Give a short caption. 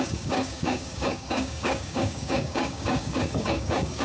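Narrow-gauge steam locomotive running with a steady, rhythmic chuff of exhaust beats and a hiss of steam.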